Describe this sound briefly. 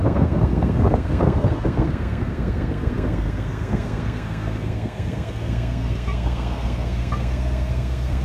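A vehicle driving on a mountain road.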